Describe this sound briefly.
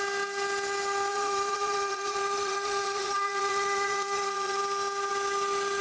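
CNC router spindle whining at a steady high pitch, with the hiss of the bit cutting a 2D pattern into a board.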